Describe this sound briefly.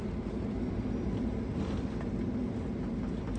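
Cabin noise of a Boeing 737-800 on short final, a steady engine and airflow drone.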